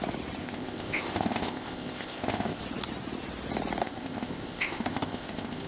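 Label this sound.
cat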